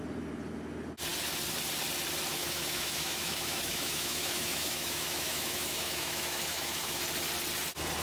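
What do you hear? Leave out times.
Compact street sweeper's engine running steadily while its rotary weed brush scrubs along the edge of block paving, a dense hiss over the engine hum. The sound changes abruptly at a few cuts.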